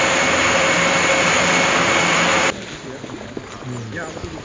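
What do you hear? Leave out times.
Airbus A400M transport's turboprop engines running on the ground with the propellers turning: a loud, steady drone with a whine and several steady tones.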